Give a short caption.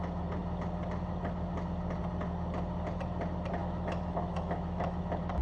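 Heavy equipment engines running steadily while a crane lifts the timber frame, the sound changing abruptly several times between clips.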